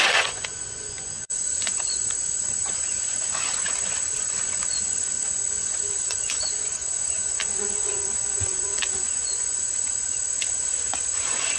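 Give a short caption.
Insects trilling steadily in a high pitch.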